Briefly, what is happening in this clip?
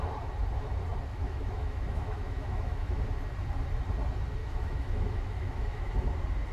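Interior running noise of a Yongin EverLine light-rail car (Bombardier ART 200 with linear induction motor) cruising on the track: a steady low rumble of wheels on rail with a thin, steady high whine and a few faint clicks.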